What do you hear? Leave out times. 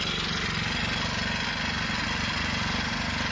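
Troy-Bilt TB516EC wheeled lawn edger's small four-cycle engine idling steadily, freshly pull-started and warming up.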